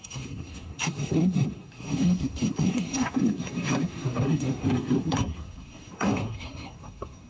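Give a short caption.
Scattered knocks and clanks of hand tools on metal and wood, as work goes on around a walk-behind power tiller.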